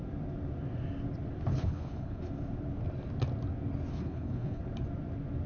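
Steady low background hum with a few light clicks and taps as hands handle tweezers, plastic model parts and a glue bottle on a workbench.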